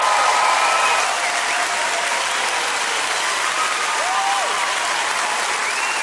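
An audience clapping steadily, with a few voices calling out and whooping over the applause.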